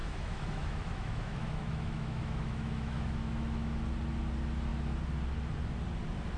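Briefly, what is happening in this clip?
Cab of an Isuzu Erga city bus on the move: the engine rumbles low under a steady hiss of tyres on a rain-soaked road.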